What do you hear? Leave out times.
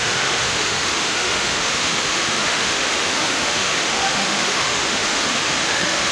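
Waterfall: a steady rush of falling water.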